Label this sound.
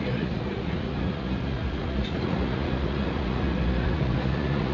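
bus engine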